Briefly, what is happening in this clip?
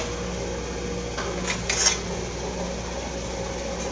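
Thread being pulled and rubbed against a wooden dowel by hand while hand-wrapping a fade wrap: about six short scratchy rustles, over a steady low hum.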